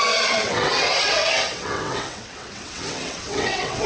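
Pigs squealing while crowding at feed: two loud squeals in the first second and a half, then quieter calls near the end.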